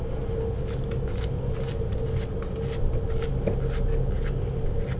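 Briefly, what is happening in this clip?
Knife cutting a peeled banana into chunks that drop into a plastic blender cup: a run of small, soft clicks and taps, over a steady low hum.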